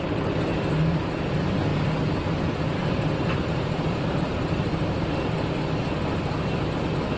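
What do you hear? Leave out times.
Heavy diesel engines of earthmoving machinery running steadily under load.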